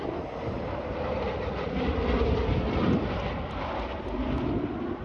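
Boeing B-29 Superfortress's four Wright R-3350 radial piston engines running as the bomber flies past overhead, the sound swelling to its loudest a little past halfway.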